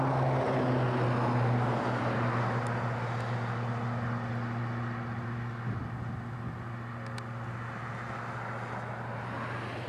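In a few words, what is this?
passenger train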